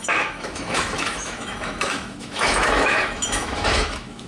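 Steel lifting chains hanging from a hydraulic engine crane's load-leveller jangling and clinking as the crane is moved away from the engine, in several irregular bursts, the longest about three seconds in.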